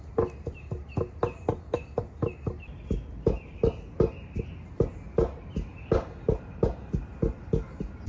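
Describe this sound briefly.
Raw beef being minced with a heavy forged cleaver on a thick wooden board.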